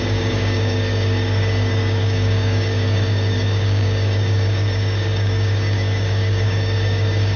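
Front-loading washing machine running with its drum turning: a loud, steady motor hum with fainter, higher steady tones above it.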